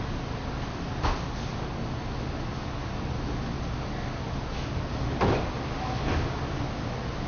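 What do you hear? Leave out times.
Commercial kitchen working noise.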